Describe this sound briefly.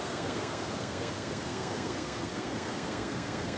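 Rain-swollen waterfall stream, muddy whitewater rushing over rocks, close by and steady.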